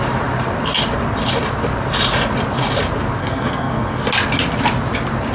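Close-miked eating: chewing a mouthful of food with wet mouth smacks, and a few short clicks of chopsticks against the dishes, one about a second in and another a little past four seconds.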